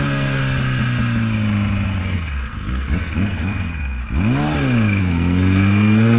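Motorcycle engine dropping in pitch as the bike slows, running quieter and unsettled for a couple of seconds, then a quick rise and fall in revs about four seconds in. Near the end it pulls away with a steady rising pitch under hard acceleration, with wind rushing over the microphone.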